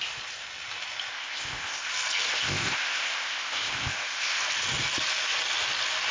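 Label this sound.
frying fish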